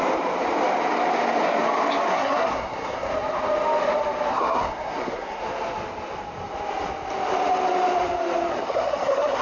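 Onboard running sound of a Kintetsu 1020 series electric train: the inverter and traction motors whine in several tones over the rumble of wheels on the rails. The whine's pitch falls slowly in the second half.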